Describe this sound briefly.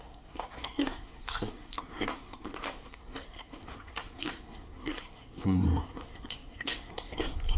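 A person chewing and biting roasted lamb-head meat up close: wet mouth clicks and light crunching.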